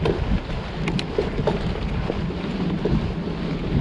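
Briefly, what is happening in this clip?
Mountain bike rolling along a dirt singletrack.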